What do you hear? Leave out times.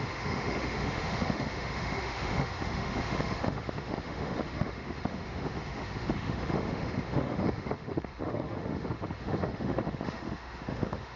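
1987 Case IH 4894 four-wheel-drive tractor's diesel engine running steadily as the tractor moves off across the field.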